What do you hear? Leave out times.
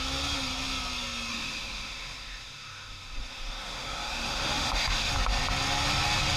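Sport motorcycle engine running under way.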